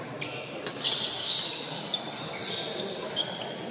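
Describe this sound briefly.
Badminton doubles rally: rackets striking the shuttlecock and players' shoes hitting the court in short sharp knocks, over a constant hubbub of spectators' voices in a large hall.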